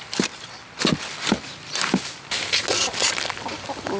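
Metal ladle knocking and scraping against a steel wok while leafy greens are stir-fried: about six sharp, irregular clanks over the first three seconds.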